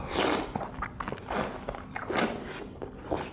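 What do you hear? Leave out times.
Close-miked eating sounds from a person eating chicken curry with rice by hand: biting meat off a chicken leg piece and chewing, a string of short smacking bites with several louder ones.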